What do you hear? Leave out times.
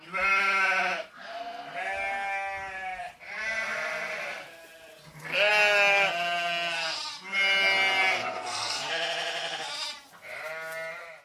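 Goats bleating, call after call, each bleat wavering in pitch.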